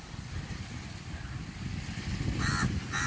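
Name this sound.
bird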